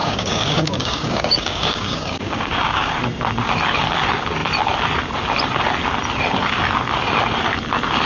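Footsteps crunching and rustling on dirt ground strewn with dry fallen leaves, a continuous scuffing crackle that cuts off abruptly near the end.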